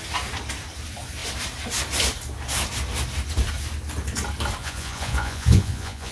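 Shampoo being squeezed onto and rubbed by hand into a wet dog's coat in a bathtub: a run of short, irregular wet rubbing and squirting sounds, with a dull thump a little before the end.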